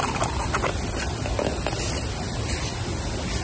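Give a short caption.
Wood campfire crackling: a handful of sharp, irregular pops and clicks over a steady low rush.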